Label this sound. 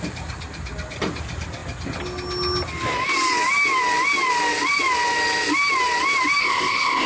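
spot welder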